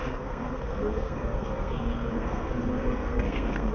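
Steady low background hum with a faint buzz that comes and goes.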